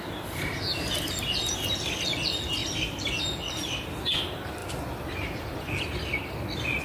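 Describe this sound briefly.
Bird chirping.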